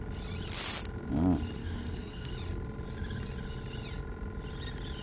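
Spinning fishing reel being cranked, its gears ratcheting steadily as a hooked fish is reeled in after a strike. A brief loud hiss comes about half a second in, and a short voiced sound follows just after it.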